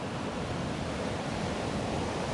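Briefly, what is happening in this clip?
Sea surf breaking and washing up a sandy beach: a steady rush of water that swells louder several times as waves break.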